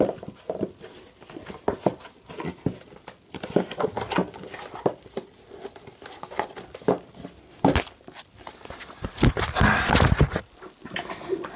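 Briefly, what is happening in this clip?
Handling noise of black leather heeled ankle boots being pulled on: scattered rustling of leather and clothing and light knocks on a wooden floor.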